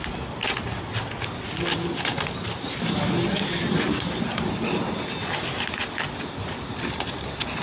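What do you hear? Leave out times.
Newspaper being crumpled and peeled apart by hand, crinkling and rustling, with scattered sharp crackles, a few of them louder.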